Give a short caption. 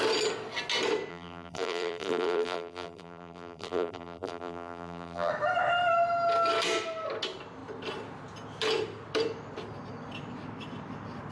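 Abrasive chop saw cutting through steel stock.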